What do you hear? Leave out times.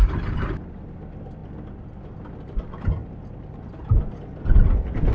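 Pickup truck with a camper shell jolting over a rough desert track.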